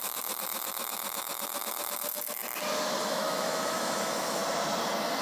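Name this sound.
TIG welding arc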